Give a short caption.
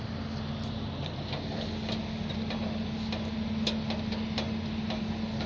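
A steady low mechanical hum, with irregular light clicks and ticks scattered over it.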